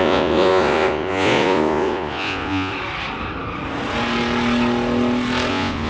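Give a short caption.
A truck doing donuts: its engine revs high.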